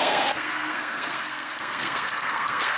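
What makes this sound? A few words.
wind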